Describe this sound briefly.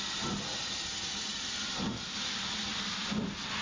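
BR Standard Class 4 2-6-4 tank steam locomotive hissing steam steadily from its cylinders as it rolls slowly past.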